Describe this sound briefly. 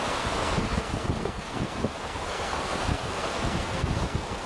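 Floodwater rushing through a street in a steady, loud roar, with wind buffeting the microphone in irregular low thumps.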